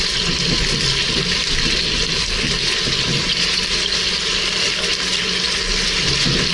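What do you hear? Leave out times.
Steady sizzling of meat and sliced onion frying in an Instant Pot's inner pot.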